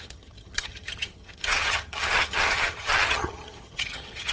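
Copper-nickel brake pipe being drawn through a 3D-printed tube straightener's rollers on skateboard bearings: scattered clicks and ticks, with two longer scraping passes about two and three seconds in.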